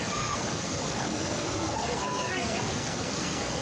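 Waterfall pouring down a rock wall onto a crowd of bathers, a loud steady rush of water, with many people shouting and chattering over it at once.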